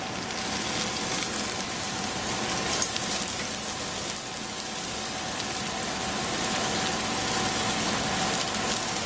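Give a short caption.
Food frying in hot oil in a pan: a steady sizzle with scattered small pops, over a steady mechanical hum.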